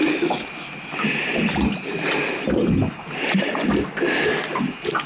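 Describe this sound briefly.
Hands handling fishing tackle: soft rustling of plastic lure packets and bags, with scattered light clicks and knocks from plastic tackle boxes and rigging a lure on the line.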